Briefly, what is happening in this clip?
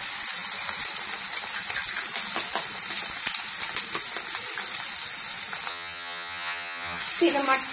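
Oil sizzling steadily in a non-stick kadai under a mix of onion and tomato, with two eggs added to the pan. A few light clicks are heard, likely a utensil against the pan.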